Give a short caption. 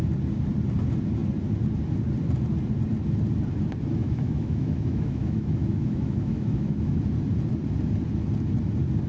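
Steady low rumble of a Boeing 777 in flight, its jet engines and airflow heard inside the passenger cabin.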